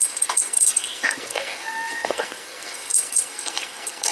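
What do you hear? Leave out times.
A dog and a hen feeding from a stainless steel bowl of dry kibble: rapid, irregular clicks and crunches of kibble being chewed and pecked against the metal, with a few short chicken calls.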